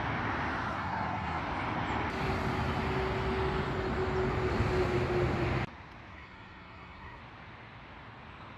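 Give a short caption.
Steady noise of motorway traffic.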